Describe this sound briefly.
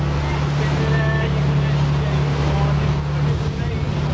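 A boat's engine running with a steady low drone.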